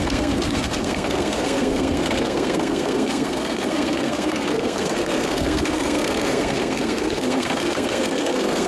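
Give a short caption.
Many racing pigeons cooing together in their transport crates, a dense, steady mass of low coos, with a few short high chirps now and then.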